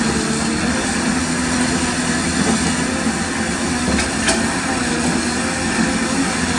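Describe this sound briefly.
Caterpillar 320D hydraulic excavator's six-cylinder diesel engine running steadily as the machine works.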